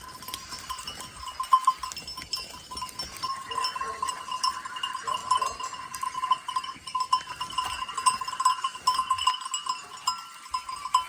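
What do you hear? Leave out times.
Flock of sheep grazing, with occasional bleats.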